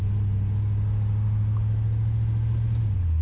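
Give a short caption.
A 1971 Dodge Demon's 318 V8 running under way, heard inside the cabin as a loud, steady low exhaust drone from dual exhausts that exit just behind the passenger seat.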